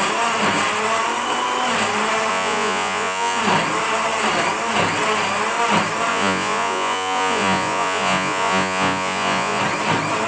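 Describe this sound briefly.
Electric countertop blender running steadily, grinding green chillies into a paste, its motor pitch wavering up and down.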